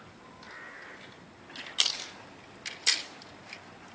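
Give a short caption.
Sharp cracks of a protection-training helper's stick.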